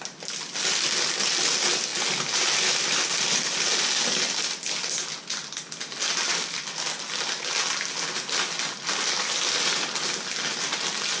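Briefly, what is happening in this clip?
A few knocks and clatters.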